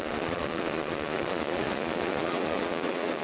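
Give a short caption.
Ocean surf breaking and washing up a sandy beach in a steady, even rush.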